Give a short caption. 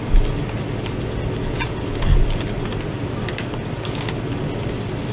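A few scattered light clicks and taps.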